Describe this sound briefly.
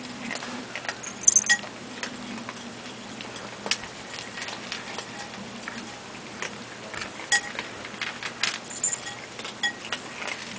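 Several cats eating dry kibble from a shared dish: irregular crunching and clicking of the kibble against the dish, thicker in a few short clusters.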